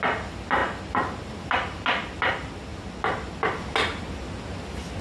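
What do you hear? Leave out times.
Mason's trowel tapping a ceramic tile to bed it into fresh mortar on the side of a brick stove.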